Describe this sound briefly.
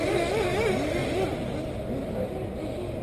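Several 1/8-scale nitro RC buggy engines whining at high pitch, their pitch rising and falling over and over as the buggies accelerate and back off around the track.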